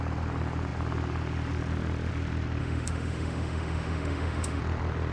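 Light propeller aircraft engine running with a steady, even drone. Two brief high clicks come over it about two and a half and four and a half seconds in.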